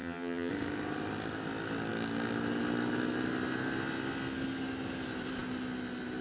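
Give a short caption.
Vehicle engine under way.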